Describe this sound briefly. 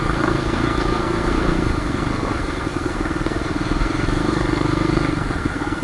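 Small dirt bike engine running at a nearly steady pitch, with a few faint clicks and rattles.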